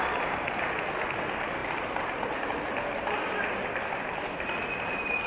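Spectators in a sports hall applauding steadily after a judo bout decided by ippon.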